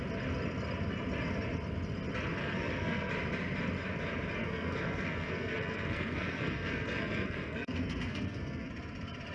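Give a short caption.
Hydraulic vibratory pile hammer running without a break as it drives a steel pile into solid coral, a dense, fast buzzing hammering.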